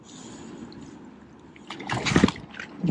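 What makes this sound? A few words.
water splash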